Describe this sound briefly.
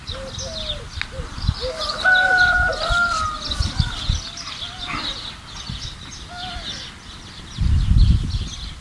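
Small birds chirping in a dense, rapid chatter.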